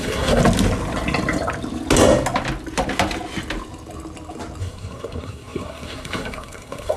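Hot water and boiled cauliflower florets poured from a pot into a plastic colander in a stainless steel sink, the water splashing and draining away. About two seconds in comes one loud thump, then the flow dies down to a quieter trickle and drips.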